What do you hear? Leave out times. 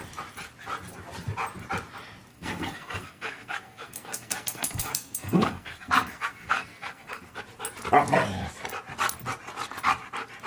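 Dogs, a husky among them, panting hard during rough play-wrestling, with several short, sharper and louder sounds.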